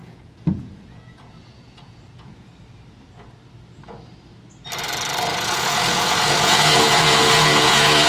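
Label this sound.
power ratchet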